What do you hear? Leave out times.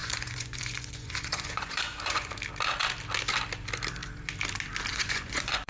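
A plastic biscuit wrapper crinkling and crackling in the hands, with small irregular clicks, for most of the clip.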